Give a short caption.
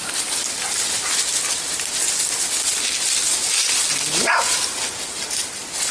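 Golden retriever puppies moving about in dry leaves and twigs, with scattered light rustling.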